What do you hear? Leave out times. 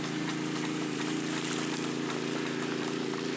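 Small gasoline engine of a trash pump running steadily at a constant speed, with the hiss and patter of sprinkler spray from an irrigation boom.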